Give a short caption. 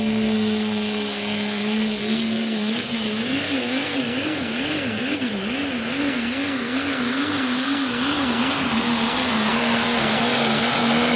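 Pro stock diesel pulling truck, a Dodge Ram 2500, at full power pulling the sled. The engine note holds steady.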